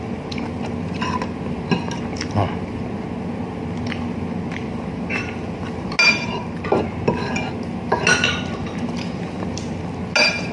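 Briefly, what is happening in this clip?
Metal fork and spoon clinking and scraping against a plate while eating, in irregular light taps.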